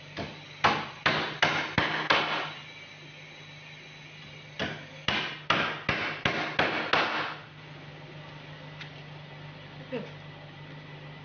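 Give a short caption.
Hammer blows nailing a wooden shipping crate together.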